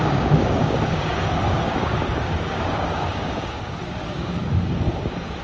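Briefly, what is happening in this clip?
Boeing 737-800 airliner's CFM56-7B turbofan engines running at low thrust as it turns onto the runway.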